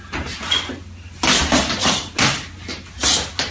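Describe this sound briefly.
Irregular thuds and smacks of punches with padded boxing gloves landing during sparring, in scattered clusters.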